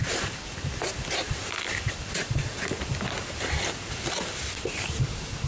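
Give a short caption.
A plastic grooming brush stroking through a cat's fur.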